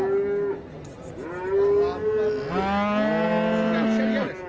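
Cattle mooing: a short call at the start, then longer calls, the last a low call lasting about a second and a half near the end.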